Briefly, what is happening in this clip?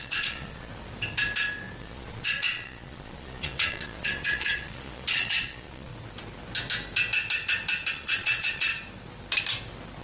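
A steel hand tool striking the steel box-section tennis post and its fittings: scattered light clicks.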